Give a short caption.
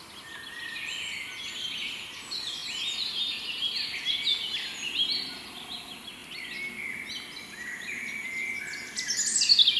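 European robin singing.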